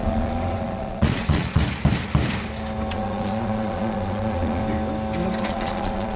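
A front door being pounded by hand as a search warrant is served: a quick series of about six heavy knocks about a second in, over a steady machine hum.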